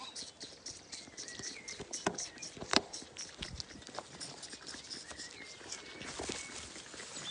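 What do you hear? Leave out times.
Zwartbles lambs feeding from bottles, with faint suckling and rustling close to the ground.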